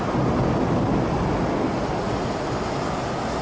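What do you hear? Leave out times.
Heavy rain falling in a city, a steady hiss, with traffic on the wet road.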